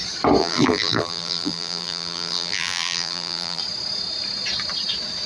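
A steel chisel set down on a wooden whetstone holder: three sharp knocks in quick succession about half a second in, then a short hiss. A faint steady high tone runs underneath.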